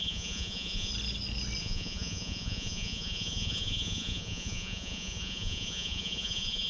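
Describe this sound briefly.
Night insects, crickets, chirping in a regular repeating pattern, over a steady faint hum.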